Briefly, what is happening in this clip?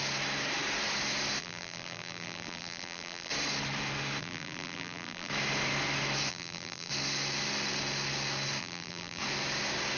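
Twin 600 hp Cummins diesel engines driving Hamilton waterjets at speed, a steady drone under the rush of the churning jet wake.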